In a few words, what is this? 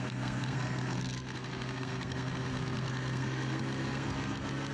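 snowmobile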